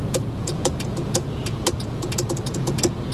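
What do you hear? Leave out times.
Car engine idling, heard from inside the cabin as a steady low hum, with many quick, irregular clicks and light taps over it.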